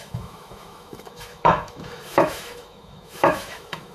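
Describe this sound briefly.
Kitchen knife chopping tomato on a chopping board.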